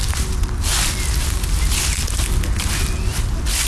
path of seasons, july meadow, piramida - tall grass, mown meadow, walking with naked feets